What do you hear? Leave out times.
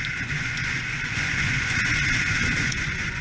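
Continuous rushing noise of a two-dog sled moving fast over snow: wind buffeting the sled-mounted camera's microphone with a low rumble, and a steady hiss of snow under the sled.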